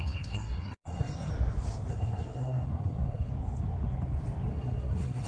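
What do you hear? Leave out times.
Songbirds calling over steady outdoor background noise.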